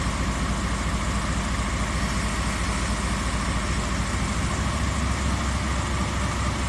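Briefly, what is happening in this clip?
JR Kyushu DE10 1000-series diesel-hydraulic locomotive's engine running steadily at idle.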